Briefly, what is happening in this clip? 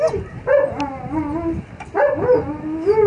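Belgian Malinois whining and yelping: a few short yips.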